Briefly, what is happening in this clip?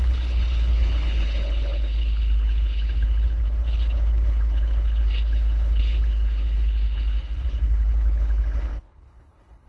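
A paramotor's two-stroke engine and propeller run at full noise as the machine flies overhead, the engine note sliding in pitch as it passes.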